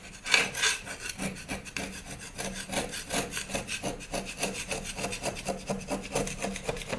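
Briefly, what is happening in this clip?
Metal scraper blade scraping loose, powdery Artex and plaster off a wall: a continuous run of rapid scratching strokes, with a few louder scrapes along the way.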